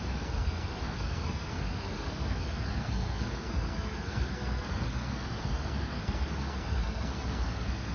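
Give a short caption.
Steady rushing noise, an even hiss with a low rumble underneath and no distinct events.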